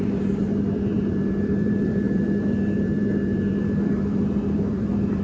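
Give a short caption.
A steady low hum under faint hiss, unchanging throughout: room tone.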